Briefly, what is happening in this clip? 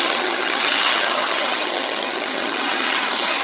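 Lockheed Martin F-35B Lightning II in STOVL mode, its lift fan and Pratt & Whitney F135 engine running in slow, near-hovering flight: a continuous loud jet roar that swells and eases slightly, with a thin high whine at times.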